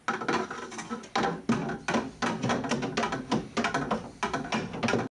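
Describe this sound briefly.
Plastic paddle stirring Epsom salts into nutrient solution in a plastic water jug, knocking and rattling against the jug as it is worked. A few short scrapes come first.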